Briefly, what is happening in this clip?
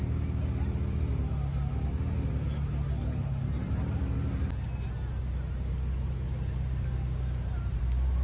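Ferrari F8 Spider's twin-turbo V8 running at low revs as the car rolls slowly away, a loud, steady deep drone with slight rises and dips in pitch. Voices of onlookers are heard over it.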